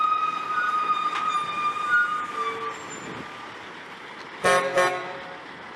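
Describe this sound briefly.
Semi truck horns.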